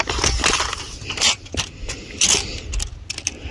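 Irregular light clicks and crunches of a steel tape measure being pulled out and pushed into deep snow.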